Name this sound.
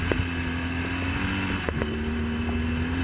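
motorcycle engine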